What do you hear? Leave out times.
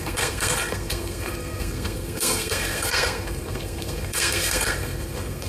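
A spatula knocks and scrapes against a wok now and then, about a dozen sharp, irregular clicks. Under them is a faint steady sizzle of fried eggs cooking in fish sauce.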